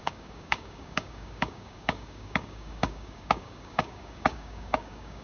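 Sharp, evenly spaced knocks, about two a second, twelve in all, stopping about four and a half seconds in.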